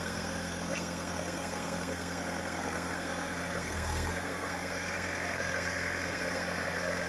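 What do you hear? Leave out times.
JCB 3CX backhoe loader's diesel engine running steadily while the loader is worked and the machine moves, its note shifting up and down a few times.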